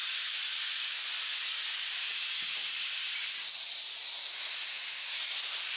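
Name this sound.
motorcycle lift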